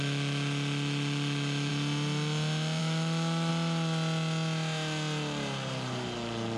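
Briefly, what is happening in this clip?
Portable fire pump engine running rough and uneven.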